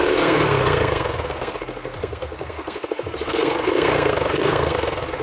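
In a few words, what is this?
motorcycle engine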